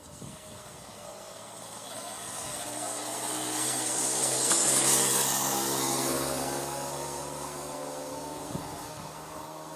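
Light motorbike engine passing close by: it grows louder as the bike approaches, is loudest about four and a half seconds in, then fades as it rides away.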